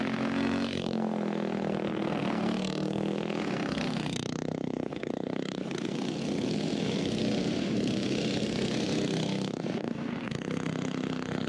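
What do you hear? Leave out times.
Go-kart engines revving up and down as karts lap a dirt oval, their pitch rising on the straights and dropping into the turns again and again.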